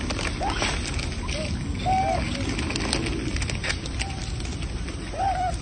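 Macaques giving a few short, arched coo calls, the clearest about two seconds in and again near the end, over a low steady background rumble.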